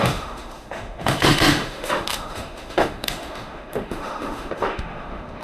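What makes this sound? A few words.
paintball marker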